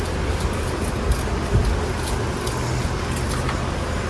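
Steady low rumble of city street traffic, with a few faint clicks and two light knocks about one and a half seconds in.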